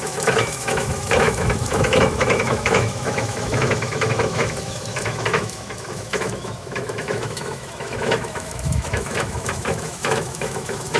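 Hyster R1.4 battery-electric reach truck driving and turning over concrete paving stones, with irregular clattering and knocking as its wheels and chassis run over the joints. The sound cuts off suddenly near the end.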